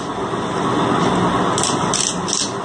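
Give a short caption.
Curry leaves being plucked off their stems by hand: leaves rustling and stems snapping in irregular sharp clicks, over a steady background hiss.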